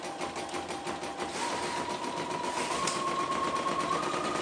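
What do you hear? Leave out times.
CNY E960 computerized embroidery machine stitching out a design in its hoop: the needle runs in a rapid even rhythm over a whining motor. The motor's pitch steps up and down as the stitch speed changes.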